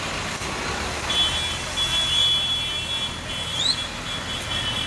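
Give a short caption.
Horns blaring in long held blasts from a slow-moving convoy of farm tractors, over the low rumble of their diesel engines.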